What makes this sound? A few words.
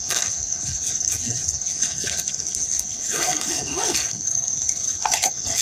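crickets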